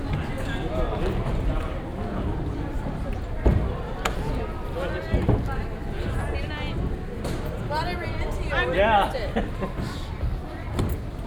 Athens, Acropolis - steps at the main gate
(binaural) first part of the recording is made on stone steps a the gate to Acropolis. tourists and guides of all nationalities move slowly towards the entrance. for the second part i move a few steps further into structure where wooden steps and floor is attached to a scaffolding. steps of tourists boom and reverberate of the close walls. (sony d50 + luhd pm-01bin)
Athina, Greece